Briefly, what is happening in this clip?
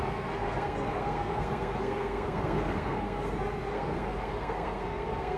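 Singapore MRT train running at steady speed, heard from inside the carriage: an even rumble of wheels and track with a steady motor whine over it.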